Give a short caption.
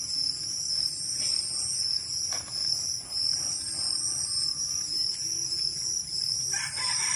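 Crickets chirping steadily in a dense, pulsing chorus.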